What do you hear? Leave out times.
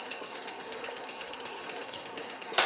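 Scroll saw running with a rapid, even chatter.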